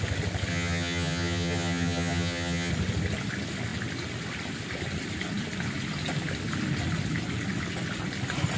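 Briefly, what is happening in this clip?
Water trickling in a small stream.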